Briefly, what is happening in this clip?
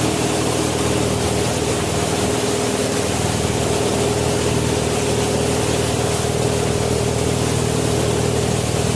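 Wakesurf boat's inboard engine running steadily under way, with the rushing churn of its wake just behind the stern.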